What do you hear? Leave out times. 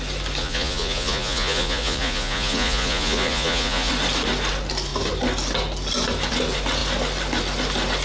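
Wire balloon whisk beating beer batter in a stainless steel bowl: a fast, continuous scraping and clinking of the wires against the metal, growing gradually louder.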